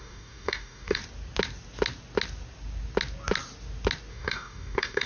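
Key presses typing a password on a smartphone's on-screen keyboard: a run of faint, sharp clicks, about two a second.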